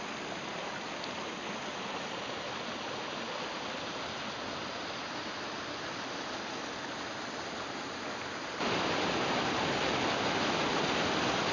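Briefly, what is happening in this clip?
Steady rush and splash of a small waterfall dropping into a pool in a narrow rock creek.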